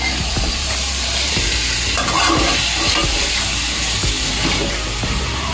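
Chop suey vegetables and meat sizzling in a wok while a metal spatula stirs and tosses them, with a few light scrapes and clinks against the pan in the middle and near the end.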